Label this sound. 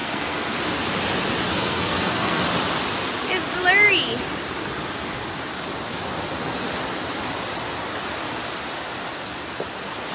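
ocean surf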